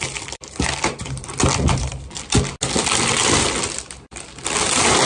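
Thin plastic packaging bag crinkling and rustling as it is pulled open by hand and a white tray is drawn out. Sharp crackles come first, then a denser spell of rustling in the second half.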